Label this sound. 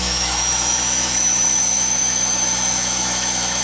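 car engine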